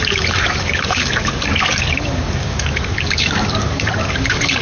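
Water trickling and splashing in short, irregular bursts.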